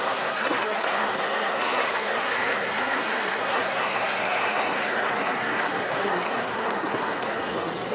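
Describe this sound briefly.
Audience applauding steadily in a large sports hall, with a few shouts among the clapping.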